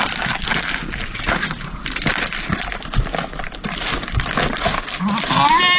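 Scattered crunching and rustling clicks, then near the end a sheep bleats once, a wavering call that rises in pitch.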